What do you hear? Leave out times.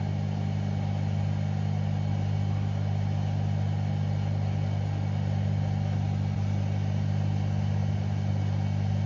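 Steady low hum of a small electric blower running at a constant speed, with no change in level.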